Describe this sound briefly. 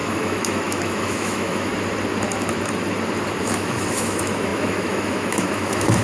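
Cardboard printer box being handled: faint scattered clicks and rustles over a steady background hiss.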